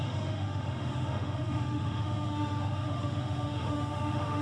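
Diesel freight locomotive passing with a steady low engine rumble and faint steady engine tones, along with rolling rail noise.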